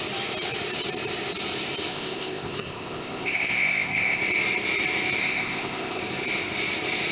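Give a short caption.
Airbrush hissing steadily as it sprays paint, over a constant low hum.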